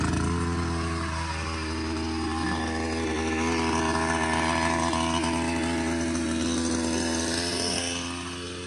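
Petrol chainsaw running steadily at one even pitch, a little quieter near the end.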